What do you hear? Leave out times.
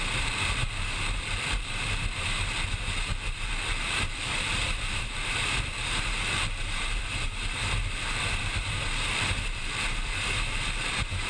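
Performance powerboat running steadily at speed: a constant engine drone mixed with rushing wind and water noise on a deck-mounted camera, with no change in pace.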